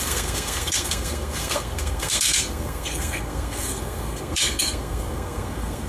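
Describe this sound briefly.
Thin steel desk support rods being handled: light metal-on-metal clinks and clicks.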